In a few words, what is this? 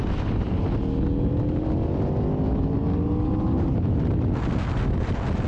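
motorcycle engine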